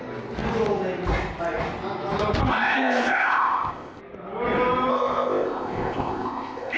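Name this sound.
wrestling ring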